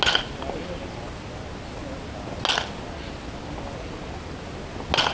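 Baseball bat hitting a pitched ball, three sharp cracks about two and a half seconds apart as the batter takes successive swings in batting practice.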